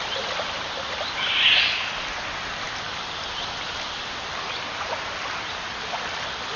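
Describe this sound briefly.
Soft, steady lapping and trickling of small waves at a lakeshore.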